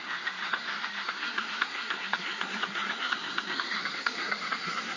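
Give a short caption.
Sound decoder of a model Saxon IV K narrow-gauge steam locomotive playing steam chuffs with hiss, a quick even beat that fades as the train runs away.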